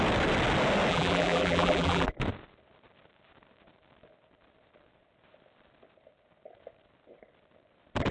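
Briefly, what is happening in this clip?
Remote-control 4x4 truck's motor and drivetrain heard from a camera mounted on the truck, loud and distorted with a steady whine, as it drives over grass.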